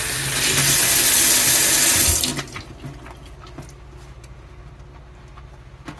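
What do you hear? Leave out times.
Water running from a single-lever faucet into a sink.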